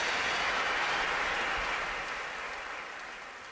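Large theatre audience applauding, fading out steadily to almost nothing by the end.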